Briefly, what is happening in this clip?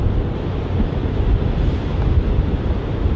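Steady outdoor city street background noise.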